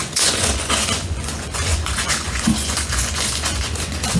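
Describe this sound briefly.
Gift wrapping and packaging crinkling and rustling in short irregular crackles as presents are unwrapped and handled.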